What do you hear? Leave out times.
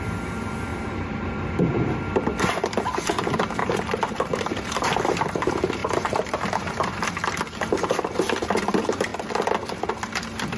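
Two-shaft industrial shredder running, its hooked cutter blades crunching and cracking plastic items over the hum of its motor and gearbox.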